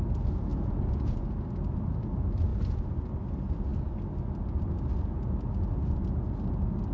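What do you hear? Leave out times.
Steady low rumble of background noise on a close phone microphone, with a few faint clicks.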